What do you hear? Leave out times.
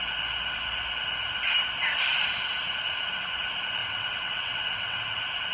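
ESU sound decoder in a Roco HO model of an ÖBB 2043 diesel locomotive, playing the standing locomotive's diesel engine sound through its small onboard speaker: a steady, tinny hum of several fixed tones.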